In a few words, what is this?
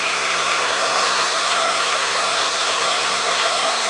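hair dryer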